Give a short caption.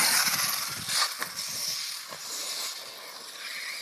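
Radio-controlled cars driving on a dirt track.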